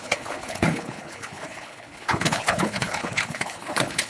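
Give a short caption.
Fish thrashing in a drawn seine net in shallow pond water: many short, irregular splashes and slaps at the surface.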